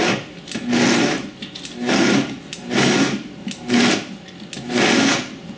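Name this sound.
blender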